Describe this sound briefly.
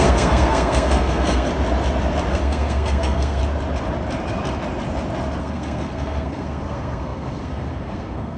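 Double-deck electric passenger train passing below and pulling away, its motors giving a whine that slowly rises in pitch over a deep rumble, with the wheels clicking over the rail joints.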